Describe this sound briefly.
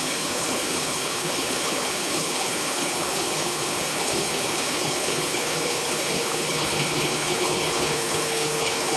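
Analog Märklin H0 model locomotive running slowly on metal track, a steady mechanical hum and rumble from its motor and wheels.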